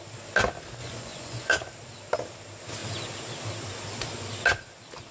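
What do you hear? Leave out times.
Chopping.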